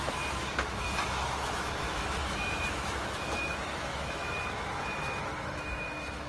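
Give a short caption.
Tracked excavator's diesel engine running with a low rumble.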